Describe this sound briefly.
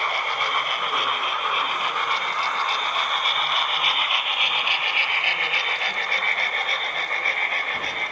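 HO scale model freight train rolling over a trestle bridge: a steady rolling clatter of the cars' metal wheels on the track, with fast even clicking.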